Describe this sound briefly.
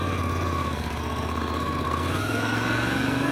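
Ducati Scrambler Desert Sled's air-cooled L-twin engine pulling as the motorcycle accelerates, its pitch climbing gradually.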